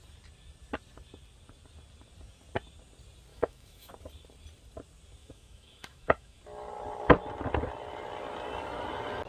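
Scattered sharp clicks and pops, then about seven seconds in a steady whirring with a hum starts, typical of an electric air blower feeding a charcoal forge, with a loud knock just after it starts.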